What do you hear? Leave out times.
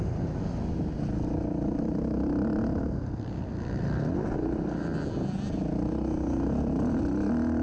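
Racing engine running hard at high revs, its pitch rising and falling again and again as it accelerates and backs off.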